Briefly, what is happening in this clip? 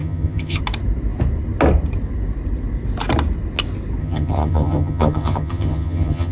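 Blue vinyl electrical tape being pulled and pressed by hand around a battery pack: quiet scattered scratches, crinkles and clicks.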